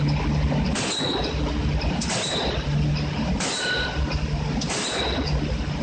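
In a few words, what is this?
forging hammer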